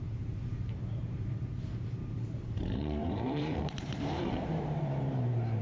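A car engine idling, then revved in a few quick blips about two and a half seconds in, with two or three sharp cracks at the top of the revs. The revs then fall slowly back to idle.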